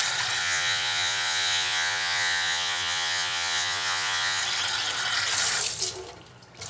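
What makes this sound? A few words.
water tap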